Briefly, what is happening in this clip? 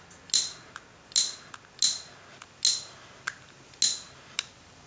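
A series of sharp plastic clicks with a brief ring, six loud ones and several fainter ticks in an uneven rhythm, from a handheld plastic pistol-grip spotlight being worked in the hands.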